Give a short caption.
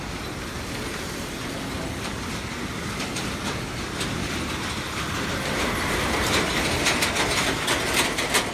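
Busy road traffic: cars, pickups and trucks driving past on a rough, dusty road, with a vehicle horn tooting.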